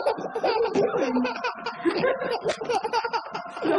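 A baby laughing hard, in a long run of short repeated bursts.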